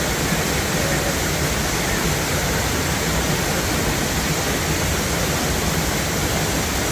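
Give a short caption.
Steady rush of a forest waterfall and stream pouring over rocks.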